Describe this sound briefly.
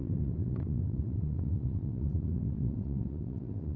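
Steady low roar inside the cabin of an Airbus A320 jet airliner climbing after take-off: engine and airflow noise heard through the fuselage.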